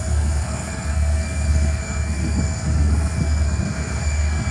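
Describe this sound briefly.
Diesel freight locomotives running at a distance, a steady engine whine holding throughout, under a heavy low rumble of wind buffeting the microphone.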